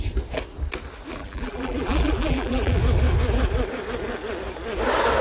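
Baitcasting reel being cranked to retrieve the lure: a sharp click about half a second in, then a wavering whir of the gears that rises and falls with each turn of the handle. Wind rumbles on the microphone, and there is a short rustle near the end.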